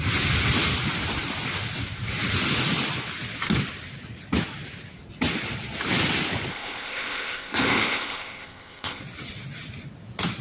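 Machete chopping into woody brush stems: about six sharp chops spread a second or two apart. Between them, leaves and branches rustle loudly as the vegetation shakes.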